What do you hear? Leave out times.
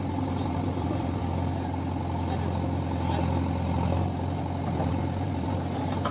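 JCB 3DX backhoe loader's diesel engine running steadily while the backhoe arm digs.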